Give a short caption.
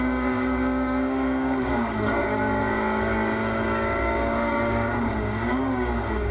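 Race car engine heard from inside the cabin, running hard at high revs.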